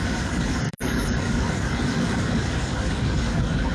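Steady noise inside a car driving on a rain-soaked road: tyres on wet pavement and rain on the car, with a momentary dropout about a second in.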